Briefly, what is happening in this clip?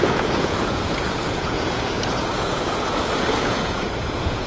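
Sea surf washing against a rocky shore: a steady rush of waves that swells and eases.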